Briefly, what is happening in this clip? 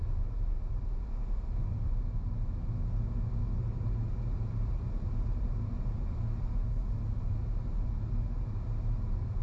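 Steady low rumble of a car being driven: engine and tyre noise at an even level.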